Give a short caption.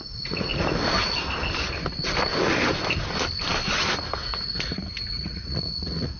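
Night jungle insects: a steady high-pitched buzzing drone.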